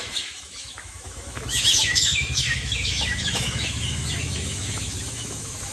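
Birds chirping over a loud low rumble; the chirps are busiest a couple of seconds in.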